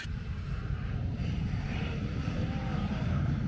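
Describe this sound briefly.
A-10 Thunderbolt II's twin turbofan jet engines on a low pass.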